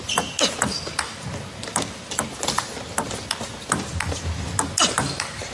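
Table tennis rally: the plastic ball clicks sharply off the players' rubber bats and bounces on the table in a quick, uneven series, about two clicks a second.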